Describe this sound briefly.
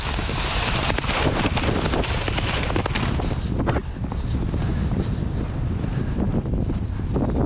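A pony galloping on turf, its hoofbeats close and rapid, under heavy wind noise rumbling on the microphone.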